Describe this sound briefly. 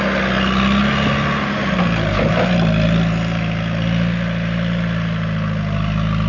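An off-road 4x4 engine revving up and down under load as the vehicle pushes through brush close by.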